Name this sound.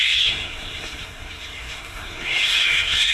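bird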